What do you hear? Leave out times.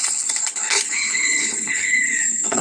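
Clear adhesive tape being pulled off the roll in short crackling pulls and wound around a plastic plant polybag.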